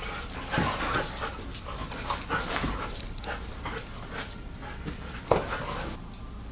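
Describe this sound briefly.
Several huskies play-fighting: dog vocalisations mixed with scuffling and short knocks as they wrestle at close range.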